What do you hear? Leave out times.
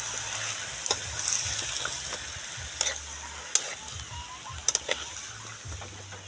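Cut-up chicken, feet included, sizzling in a hot wok over a wood fire.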